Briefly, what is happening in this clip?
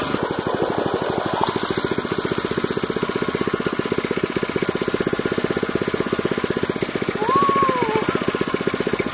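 Small single-cylinder four-stroke engine of a longtail mud motor (99cc Predator) running just after being started.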